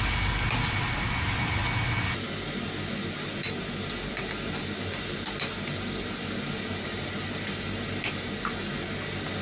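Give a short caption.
Vegetables and beef sizzling in a frying pan as they are stirred with a wooden spatula.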